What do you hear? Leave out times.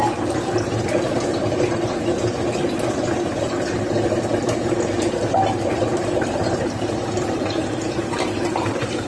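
Chopped apples boiling in a large metal pot, a steady bubbling broken by a few clinks of a metal spoon against the pot.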